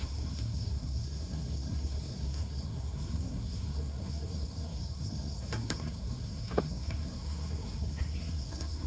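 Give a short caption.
A steady high-pitched insect-like trilling over a low hum.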